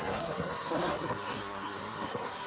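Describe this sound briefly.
Several 65cc two-stroke youth motocross bikes racing on a dirt track, their engines revving up and down as they ride past.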